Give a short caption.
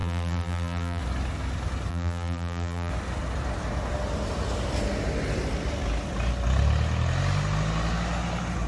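Massey Ferguson 185 tractor's four-cylinder diesel engine running steadily as it pulls a trailer loaded with rice sacks through a tight turn.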